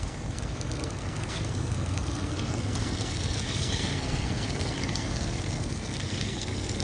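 Oil sizzling under parathas frying on a large flat griddle, the hiss growing brighter about halfway through as a paratha is pressed into the oil, over a steady low rumble.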